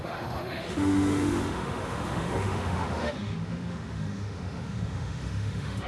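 Street traffic noise, with vehicle engines running and people talking.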